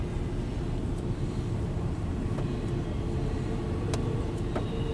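CSX intermodal freight train rolling past, a steady low rumble heard from inside a car, with a couple of sharp clicks near the end.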